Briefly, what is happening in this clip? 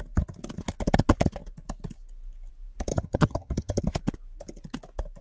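Typing on a computer keyboard: quick, irregular key clicks in short flurries with brief pauses between them.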